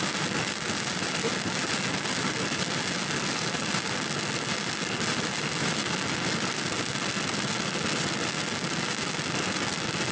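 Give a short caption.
Fluorescent pyro stick, a handheld sparkler-type firework, burning and spraying sparks with a steady high-pitched hiss and fine crackling.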